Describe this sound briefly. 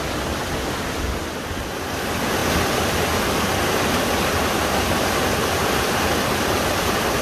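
Moss-covered mountain waterfall and its stream pouring into a rock pool: a steady, even rush of falling water.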